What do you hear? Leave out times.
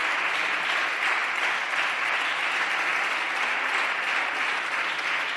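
Many parliamentary deputies applauding, a steady dense clapping throughout.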